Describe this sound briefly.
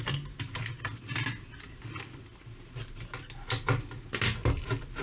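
Irregular light metallic clicks and clatter from screws being undone with a nut driver and a steel bracket being worked loose on a Bush VHF90 valve radio's metal chassis.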